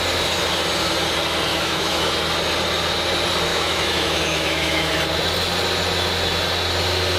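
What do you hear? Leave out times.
Table saw running and ripping narrow strips from a weathered cedar fence picket.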